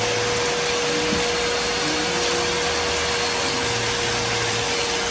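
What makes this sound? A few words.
hose spray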